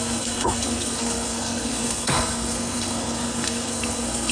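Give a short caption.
Food cooking in a pan, bubbling steadily with scattered light crackles over a low steady hum. There are two sharp knocks.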